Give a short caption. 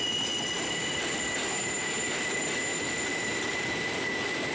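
New York City Subway train rolling past on elevated track with a steady, loud rumble of wheels on rails.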